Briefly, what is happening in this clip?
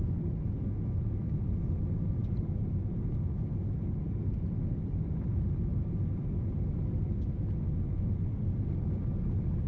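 Steady cabin noise inside a Boeing 777-300ER on its landing approach: the low, even rumble of its GE90-115B engines and airflow over the fuselage.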